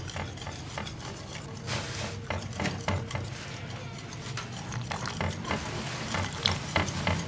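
Metal wire whisk beating a semolina and gram-flour batter in a ceramic bowl, with irregular clicks of the wires against the bowl as water is worked in.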